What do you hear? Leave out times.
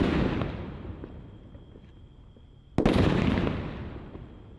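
Brothers Pyrotechnics Wind Chill 18-shot fireworks cake firing.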